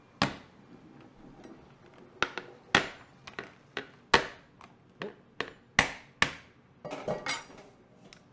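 Chef's knife chopping into a steamed lobster's claw shell on a metal sheet pan: about a dozen sharp knocks at irregular spacing, with a quick run of them near the end.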